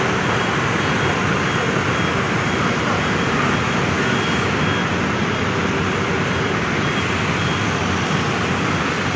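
Steady city street traffic noise from cars and motor scooters on a busy road.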